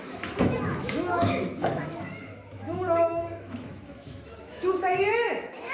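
Several young children chattering and calling out excitedly at once, their high voices rising and falling and overlapping.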